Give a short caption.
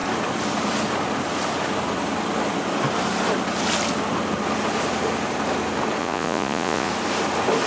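Steady rush of wind and water from a very small boat under way, with surf breaking on rocks and the boat's motor running underneath. A few brief gusts buffet the microphone.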